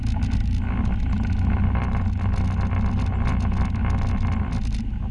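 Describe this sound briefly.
Side-by-side UTV engine running as it drives a rough dirt trail, with frequent knocks and rattles from the vehicle.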